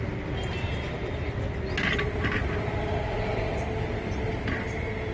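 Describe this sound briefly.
Steel tyre levers knocking against a car's steel wheel rim as a tyre is levered off by hand.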